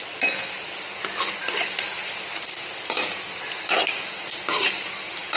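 Snake gourd bondas deep-frying in well-heated oil in a metal kadai: a steady sizzle, with a metal spoon clinking and scraping against the pan again and again as the fritters are moved.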